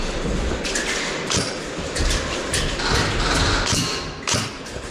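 Airsoft guns firing in a large hall: three sharp single cracks, one about one and a half seconds in and two close together around four seconds in, with a few fainter snaps between them.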